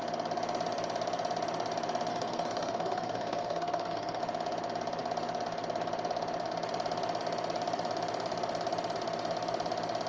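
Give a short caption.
Film projector running steadily during a transfer of silent home-movie film: a continuous mechanical whir and clatter from the motor and film-advance mechanism, with a strong steady whirring tone.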